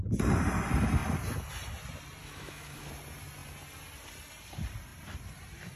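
Whistle firework rocket launching: a sudden loud rush of noise just after the start, then a steadier, quieter high hiss as it flies up and away.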